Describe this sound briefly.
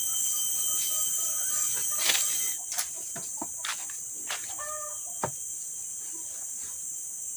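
Forest ambience.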